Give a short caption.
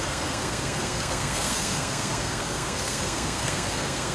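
Gas-fired chargrill running under chicken pieces: a steady hiss of burners and cooking.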